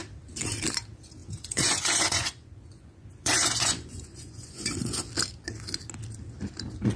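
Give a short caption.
Foil wrappers of chocolate coins crinkling and tearing as they are handled and unwrapped, in irregular bursts with short pauses, with now and then a light clink of coins.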